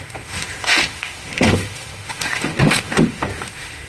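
A few short, sharp knocks or clicks, about four, spaced irregularly over low background noise.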